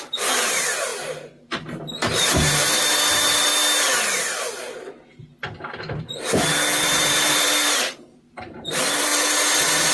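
Cordless drill-driver running in four bursts, the first short and quieter, the next three about two seconds each, its motor winding down in pitch each time the trigger is let go. It is backing out the screws that hold the bass driver in a speaker cabinet.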